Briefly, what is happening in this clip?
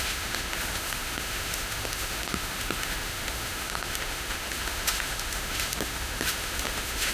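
Rain pattering on an umbrella held overhead: a steady patter with scattered louder single drops tapping at irregular intervals.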